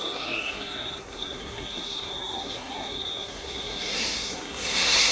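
Night-time ambience: a cricket trilling in repeated pulsed bursts, with a few short whistling bird calls near the start. A soft rush of noise swells and fades about four to five seconds in.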